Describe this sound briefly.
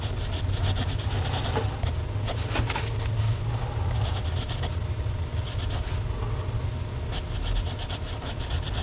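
Steel nib of a TWSBI ECO fountain pen scratching faintly across Clairefontaine paper as cursive words are written, in runs of quick strokes broken by short pauses between words.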